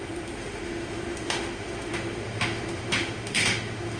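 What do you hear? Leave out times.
Kitchen utensils click lightly against a dish as a vegetable filling is spooned onto bread.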